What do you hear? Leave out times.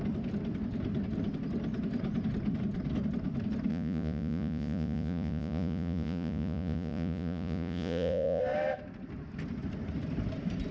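7¼-inch gauge miniature steam locomotive running along the track with a steady rumble from the footplate.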